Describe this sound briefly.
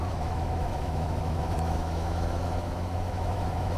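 Motorcycle engine running steadily on the move, with wind and road noise over the microphone.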